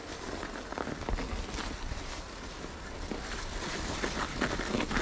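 Mountain bike on Schwalbe Ice Spiker studded tires rolling over snow and ice: a steady crunching with many short clicks and rattles from the tires and bike, and wind buffeting the microphone underneath.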